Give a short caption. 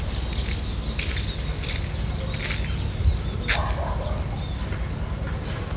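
Small birds chirping in short, high, scattered chirps, over a steady low rumble.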